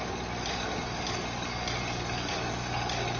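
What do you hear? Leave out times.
Stationary exercise bicycle being pedalled for an endurance test: its flywheel and drive make a steady mechanical whir.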